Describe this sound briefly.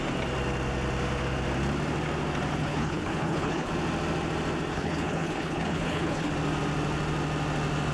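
Diesel engine of a tipper dump truck running steadily while its hydraulic ram raises the loaded bed to tip out soil.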